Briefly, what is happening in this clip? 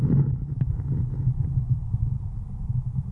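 Flowing river water heard through a submerged camera microphone: a muffled, low, steady rushing rumble with no highs.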